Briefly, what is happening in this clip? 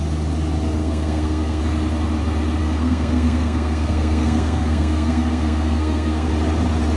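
Mini excavator's diesel engine running under work, a loud steady drone whose pitch shifts as the arm is worked.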